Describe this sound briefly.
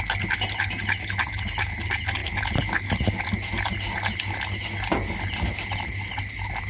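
A puppy lapping milk from a stainless steel bowl: many quick, irregular tongue clicks.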